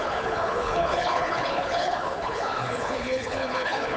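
Many voices talking over one another in a large chamber: parliamentary members chattering while the sitting is halted by a power loss.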